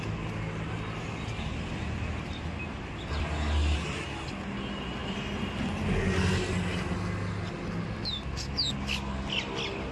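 A low, steady hum of vehicle engines with swells of passing traffic, and a few short bird chirps in the second half.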